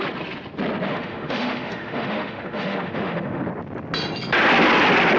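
Thunder: a heavy rumble breaks in suddenly and rolls on with irregular cracks, then a louder thunderclap crashes about four and a half seconds in and keeps rumbling.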